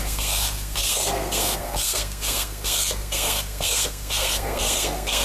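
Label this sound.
polishing rubber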